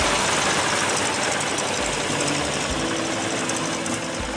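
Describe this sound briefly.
A motor vehicle passing by.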